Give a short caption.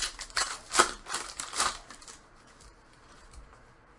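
Foil wrapper of a hockey card pack being torn open and crinkled.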